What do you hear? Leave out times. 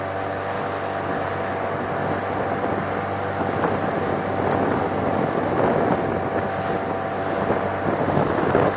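Steady hum of a boat engine underway, with water rushing along the hull and wind buffeting the microphone in short gusts.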